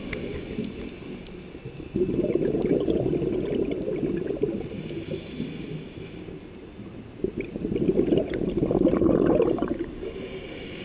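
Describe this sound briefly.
Scuba diver breathing through a regulator underwater.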